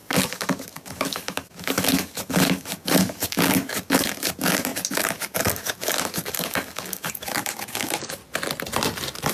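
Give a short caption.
Hands pressing, squeezing and kneading slime, giving a steady run of sticky clicks and pops.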